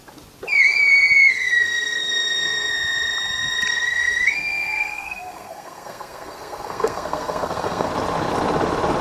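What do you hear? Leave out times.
Golf cart on a gravel road.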